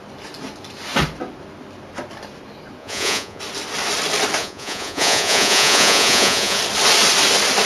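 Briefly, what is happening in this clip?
Plastic mailer bag, cardboard box and tissue paper rustling and crinkling as a shoebox is unpacked and opened by hand.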